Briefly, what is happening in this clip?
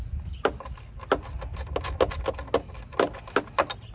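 Ratchet and 8 mm socket loosening the battery hold-down bracket bolt.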